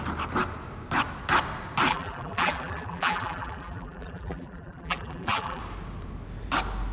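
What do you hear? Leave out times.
Ink pen nib scratching across textured watercolour paper in quick, loose strokes: many short scratches in irregular clusters, some in fast runs.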